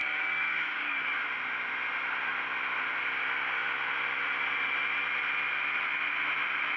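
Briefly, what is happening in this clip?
KTM Duke 125's single-cylinder four-stroke engine running on the move.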